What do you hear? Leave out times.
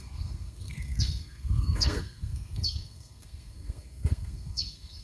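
Outdoor birdsong: many short, high chirps scattered throughout.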